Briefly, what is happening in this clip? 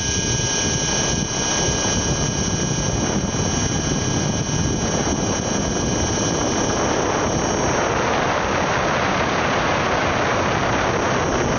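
Align T-Rex 600 ESP electric RC helicopter in flight, heard from a camera mounted on its own frame: the drive and rotor make a steady, high whine.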